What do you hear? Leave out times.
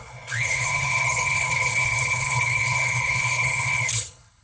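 KitchenAid tilt-head stand mixer running with its flat beater in thick cookie dough. It runs at a low speed.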